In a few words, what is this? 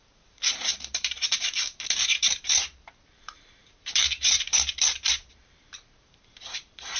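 paintbrush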